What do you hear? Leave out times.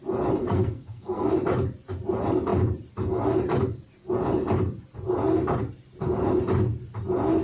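Samsung front-loading washing machine in its wash cycle.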